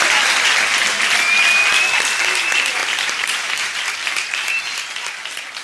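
Audience applauding, with a long high whistle in the middle; the clapping thins out and dies away near the end.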